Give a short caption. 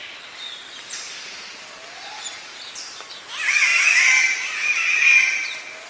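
Morning bird calls in Australian highland rainforest, with spotted catbirds and Lewin's honeyeaters calling.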